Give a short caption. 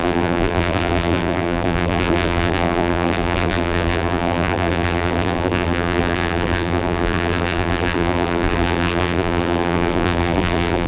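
A long freight train's boxcars and hopper wagons rolling past close by: a loud, steady noise of steel wheels running along the rails.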